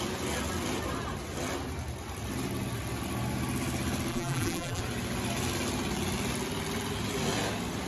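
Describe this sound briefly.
Engines of several demolition derby pickup trucks running and revving.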